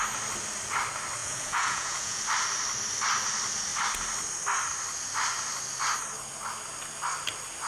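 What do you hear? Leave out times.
Sound-fitted OO gauge model steam locomotive playing chuffs over a steady hiss of steam.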